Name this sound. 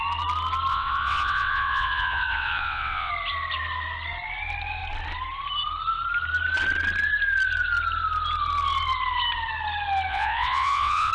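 siren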